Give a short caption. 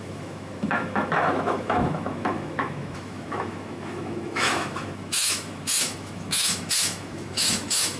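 Light clicks and rustles of 3D-printed plastic parts being handled.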